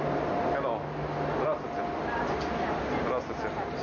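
Steady mechanical hum with a held high tone that drops out briefly and returns, under other people's voices talking.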